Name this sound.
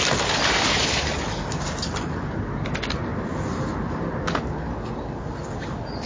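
fruit picking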